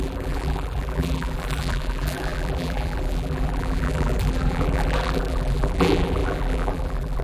Aarau, Townhall, Schweiz - Rathaus
The automatic door of the townhall, a dialogue inside, silence.